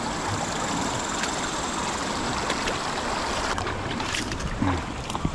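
River water rushing and splashing steadily around a person wading across a stream, with a few clicks and heavy thumps near the end as the footing changes.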